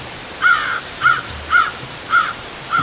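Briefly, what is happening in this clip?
A bird calling unseen.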